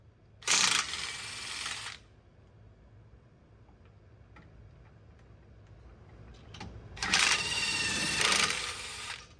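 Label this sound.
impact wrench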